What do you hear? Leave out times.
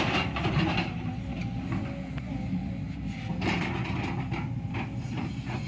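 A JCB tracked excavator's diesel engine and hydraulics run steadily while the arm swings and the bucket digs into a rocky bank, with repeated knocks and scrapes of the steel bucket on stone and earth.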